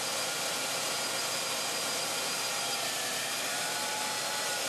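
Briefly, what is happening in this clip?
Handheld power drill running steadily under load, its bit cutting through a guide fixture into an aluminum Harley-Davidson Twin Cam cylinder head to make the hole for a 10 mm manual compression release. The steady whine has several pitches at once that waver slightly as the bit bites.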